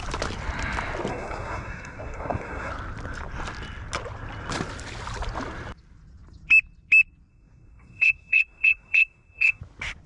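Water splashing and sloshing as a hunter wades among floating duck decoys to move them. About five and a half seconds in this gives way to short, high, steady whistle peeps from a duck whistle call: a pair, then a quick run of five, then several more, calling in birds.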